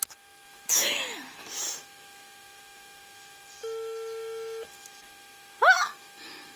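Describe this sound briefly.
Phone ringback tone through a mobile phone's loudspeaker.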